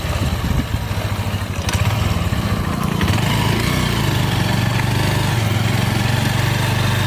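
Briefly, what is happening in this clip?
Honda Dream motorcycle's single-cylinder four-stroke engine running on LPG with its body panels stripped off.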